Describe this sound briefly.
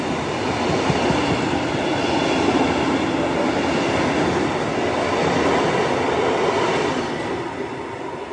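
Loaded timber wagons of a freight train rolling past at speed.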